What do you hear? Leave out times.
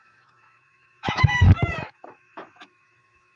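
Knocks as the phone is set down.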